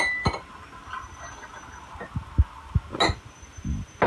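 Glass cups clinking and knocking on a kitchen counter: a few sharp taps, the loudest near the end, some leaving a thin ringing tone that fades over a second or so.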